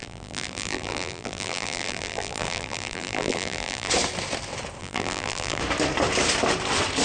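Aluminum foil crinkling and crackling in irregular handfuls as it is folded and pressed tightly around a smoked pork butt, the foil-wrapping step known as the Texas crutch.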